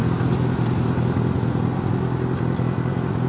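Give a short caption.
A fire service vehicle's engine pulls away.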